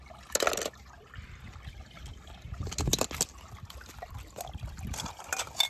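Water sloshing and dripping as a clear plastic capsule with a toy car inside is handled wet. Irregular splashes and plastic knocks come through it, the first loud one about half a second in.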